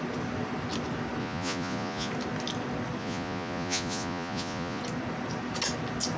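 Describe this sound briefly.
Small boiled crabs being eaten with bare hands: shells cracking and crunching as they are pulled apart and chewed, in irregular sharp clicks with wet squishing, over a steady low hum.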